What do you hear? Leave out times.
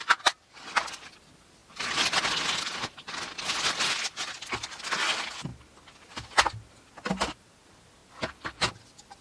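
Small plastic and glass items, a toothbrush case and a glass cup among them, being handled and packed away at a campervan's small sink: a string of sharp clicks, taps and light clatter.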